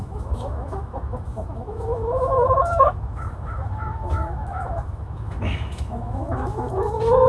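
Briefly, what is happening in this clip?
Chickens calling, with three louder drawn-out calls that rise in pitch and break off sharply, and quieter calls between them.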